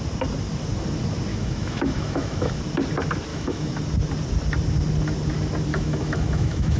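Scattered light clicks and taps of PVC water pipe and plastic fittings being handled and fitted together, over a faint steady background hum. The taps are sparse at first and come more often from about two seconds in.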